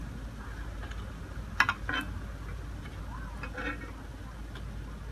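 A metal spoon clinking against a frying pan as fried fishballs are scooped out of the oil: a couple of sharp clinks about one and a half seconds in and a louder one near the end, over a faint low hum.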